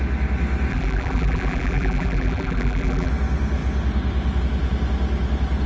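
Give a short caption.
Heavy tow truck's diesel engine idling steadily with a fast, even low throb.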